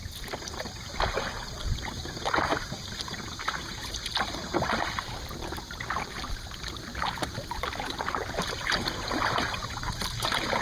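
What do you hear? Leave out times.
Kayak paddles dipping into calm lake water, with irregular splashes and drips from the blades and water lapping at the hull.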